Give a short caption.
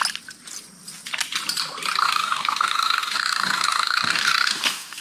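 Water sloshing and trickling, with scattered light clicks and one sharp click late on.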